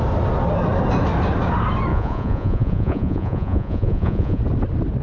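Roller coaster train running on its track, with a steady low rumble and heavy wind buffeting the microphone. Scattered clacks start about two and a half seconds in.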